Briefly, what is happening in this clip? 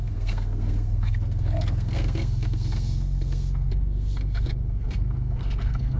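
Mitsubishi Pajero's 3-litre V6 engine running steadily as the 4x4 drives slowly off-road through brush.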